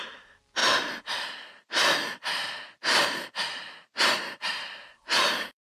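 A person breathing heavily in and out, about ten short breaths in loud-then-softer pairs roughly once a second, stopping just before the end.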